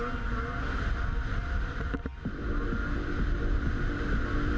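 Snowmobile engine running at speed along a trail, a steady whine over a low rumble. It drops briefly about two seconds in, then comes straight back.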